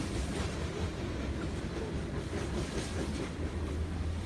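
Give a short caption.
Freight cars rolling close by, their wheels clattering rapidly over the rail joints.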